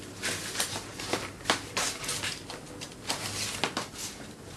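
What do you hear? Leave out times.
A utility knife slicing the tape on a cardboard box, with scrapes, rustles and light taps of the cardboard being handled. It comes as a string of short, sharp clicks spread through the whole stretch.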